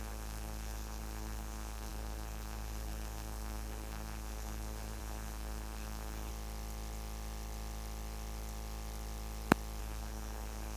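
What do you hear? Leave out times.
Steady electrical buzz, a mains hum of many even tones that does not change.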